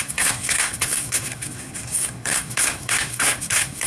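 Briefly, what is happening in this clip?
A deck of tarot cards being shuffled by hand.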